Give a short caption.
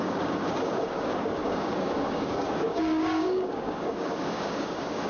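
Cab of a Class 87 electric locomotive on the move: steady running and rail noise.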